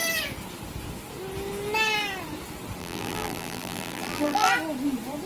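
A toddler squealing and babbling: a short high squeal at the start, a longer cry that rises and falls about one and a half seconds in, and more broken babble near the end.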